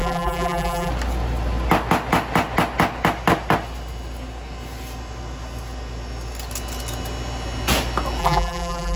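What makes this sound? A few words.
taps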